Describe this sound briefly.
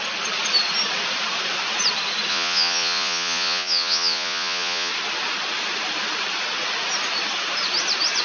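Eurasian wren singing: repeated long songs of rapid, high trills and sharp notes.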